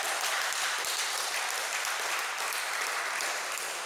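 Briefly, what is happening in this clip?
Applause from a small crowd, individual hand claps distinct, dying away gradually.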